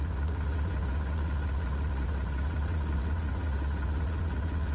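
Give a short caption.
An engine idling steadily.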